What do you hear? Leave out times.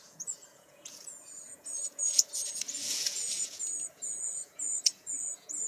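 Northern cardinals giving short, sharp chip notes, repeated irregularly.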